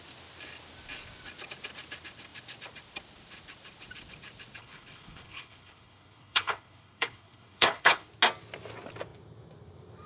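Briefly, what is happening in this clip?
Socket ratchet clicking in runs of quick strokes while the alternator's mounting bolts are undone, with a few sharp metal clinks of tools against the engine bracket.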